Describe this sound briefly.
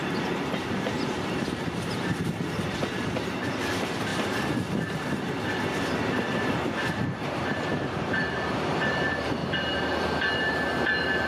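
Amtrak Wolverine passenger train of Siemens Venture cars rolling past, its wheels clicking over the rail joints with a steady rumble.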